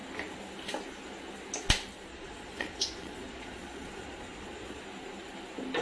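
Whole spices (dried red chillies, cinnamon, cardamom and cloves) frying in hot oil in an aluminium kadai: a faint steady sizzle with a handful of sharp pops, the loudest about one and a half seconds in.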